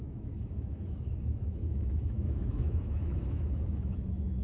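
Moving bus heard from inside the cabin: a steady low rumble of engine and road noise.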